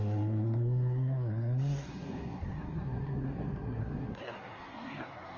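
Tuned BMW M235i's turbocharged inline-six heard from inside the cabin, accelerating with a rising pitch for about two seconds, then running steadily. The engine sound cuts off abruptly about four seconds in, leaving road noise.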